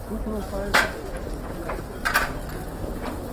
Marktstand wird abgebaut. Große Bergstraße. 31.10.2009 - Große Bergstraße/Möbelhaus Moorfleet
SEB Geldautomat-Haspa
Hamburg, Germany, 31 October 2009, 15:34